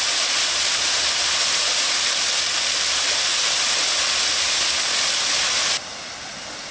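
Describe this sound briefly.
Waterfall cascading over boulders into a rocky pool: a steady rush of falling water.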